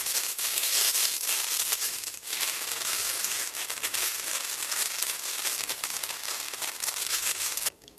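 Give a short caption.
Kitchen handling sounds.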